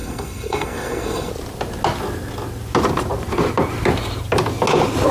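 Plastic upper grille clicking and knocking against the plastic bumper cover as it is pushed in to snap its tabs into the bumper's tabs: a scatter of sharp, irregular clicks, the loudest near the end.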